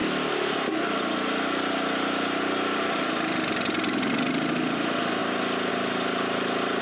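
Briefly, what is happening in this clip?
Portable generator's small engine starting: a few short cranking sounds.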